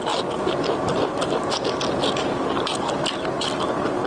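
Close-up chewing of crispy deep-fried breaded food, a rapid irregular run of crunches and crackles picked up right by a lapel microphone.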